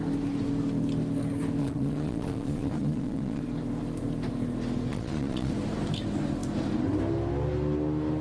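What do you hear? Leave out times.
Boat's outboard engine running under way at speed.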